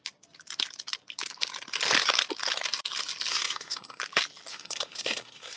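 Plastic cookie-package wrapper crinkling and rustling as it is handled and pulled open at its seam, densest for a couple of seconds in the middle.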